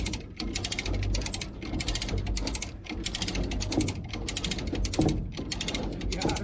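Trailer-mounted hand winch being cranked, its ratchet pawl clicking rapidly in runs of about a second with short pauses between strokes, as it drags a riding lawn mower whose wheels are locked.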